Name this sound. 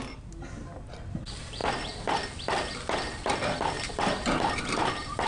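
grill tongs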